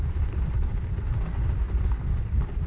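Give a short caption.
Wind buffeting the microphone of a bike-mounted action camera while riding, a steady rumble that rises and falls, with the bicycle's tyres rolling underneath.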